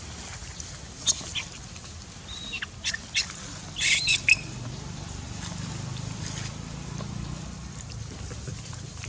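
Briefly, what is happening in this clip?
A few short, high-pitched squeals from long-tailed macaques.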